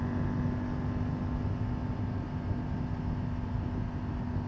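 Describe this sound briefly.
Triumph Tiger 900 Rally Pro's inline three-cylinder engine through its stock exhaust, heard onboard at speed. It rises in pitch under acceleration.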